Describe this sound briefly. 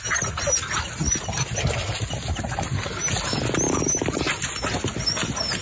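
Hunting beagles milling about close by, sniffing and scuffling in the grass.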